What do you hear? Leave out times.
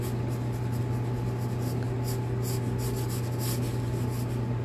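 No. 2 pencil scratching across drawing paper in a run of short, quick sketching strokes, over a steady low hum.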